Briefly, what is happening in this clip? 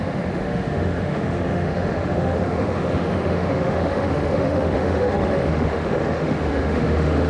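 Heavy diesel earthmoving machinery running steadily.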